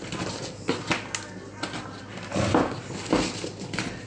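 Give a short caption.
Wooden spoon stirring broken biscuits through a thick chocolate mixture in a nonstick saucepan, with irregular knocks and scrapes of the spoon and biscuits against the pan.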